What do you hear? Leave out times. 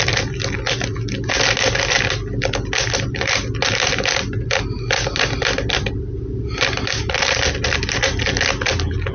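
ShengShou 3x3 speed cube turned fast through a solve.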